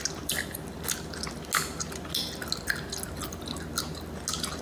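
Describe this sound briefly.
A person chewing candy.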